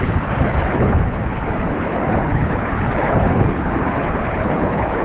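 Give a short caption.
Whitewater rapids on a river in high water, heard from a kayak running through them, rushing steadily and surging up and down as waves break over the boat. Wind buffets the microphone.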